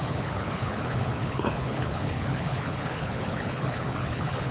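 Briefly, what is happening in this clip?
Insects droning in one steady high-pitched note.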